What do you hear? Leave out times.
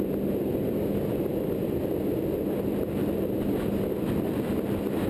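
Car engine droning steadily at highway speed over heavy road noise.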